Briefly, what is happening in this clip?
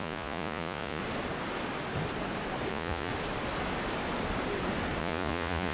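Whitewater river rapids rushing steadily around an inflatable raft.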